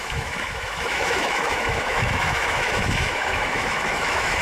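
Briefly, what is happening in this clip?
Water sloshing and splashing around an African bush elephant wading chest-deep close by: a steady rushing hiss of stirred water.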